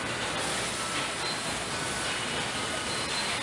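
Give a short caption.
Steady, loud noise of a car assembly line, with faint high machine whines coming and going.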